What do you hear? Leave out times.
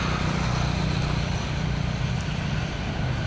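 Low rumble of motor vehicles passing, swelling and fading several times.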